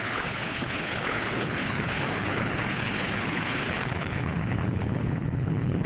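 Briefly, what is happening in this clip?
Explosion sound on the soundtrack for an underwater atomic bomb blast.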